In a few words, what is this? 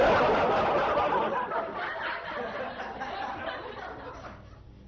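laughter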